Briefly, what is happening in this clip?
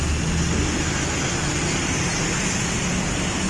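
City street traffic: car engines running and passing close by in slow traffic, a steady low rumble with tyre noise.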